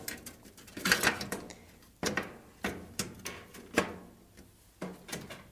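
Hotpoint Creda cooker's control panel being pushed and settled back into place by hand: a series of knocks and clicks, roughly one a second.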